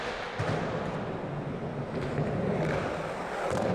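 Skateboard wheels rolling with a steady rumble, with a few sharp knocks of the board, one about midway and a couple near the end.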